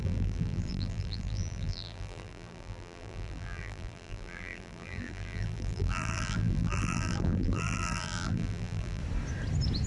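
A crow cawing three times, about a second apart, each caw harsh and about half a second long, over low wind rumble on the microphone. Small birds chirp faintly near the start.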